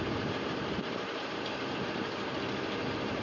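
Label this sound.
vehicle horn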